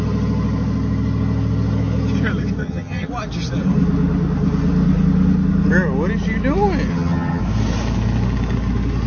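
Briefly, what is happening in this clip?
Car engine and road noise heard from inside a moving car, a steady low drone.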